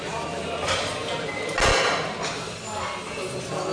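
Loaders changing the weight on a bench-press barbell: one loud clank of metal plates and collars about two seconds in, over background talk.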